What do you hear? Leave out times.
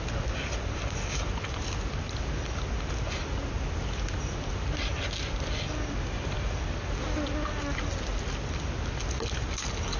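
Forest ambience with insects buzzing, over scattered small clicks and ticks.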